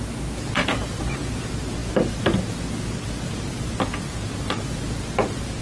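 Chocolate coating of a cream-filled snack cake cracking as it is pulled apart by hand, with bits of chocolate dropping onto a hard tabletop: about six short, sharp ticks spread a second or so apart.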